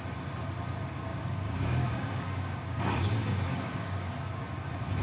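Tube-frame offroad buggy's engine running at idle, a steady low, rough sound that swells slightly a few times. A brief sharp noise cuts in about three seconds in.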